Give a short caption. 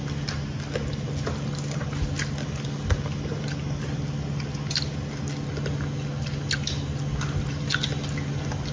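Two baby macaques chewing and biting grilled meat: scattered, irregular wet smacks and clicks of chewing over a steady low hum.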